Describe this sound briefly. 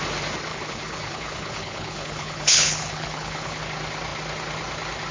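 Heavy dump truck's diesel engine running steadily.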